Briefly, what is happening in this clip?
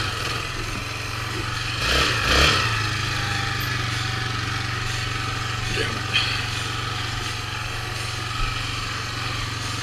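Yamaha Raptor 350 ATV's single-cylinder four-stroke engine idling steadily.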